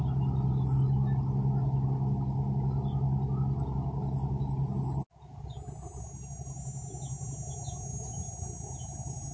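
Outdoor summer ambience: insects trilling, over a steady low hum that cuts off abruptly about halfway through. After that the sound is quieter, with a steady high insect buzz.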